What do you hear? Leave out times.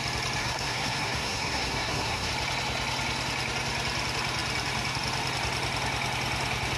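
Small stationary engine on a soil-boring rig setup running steadily at an even speed with a fast, low putter, powering the drilling for soil sampling.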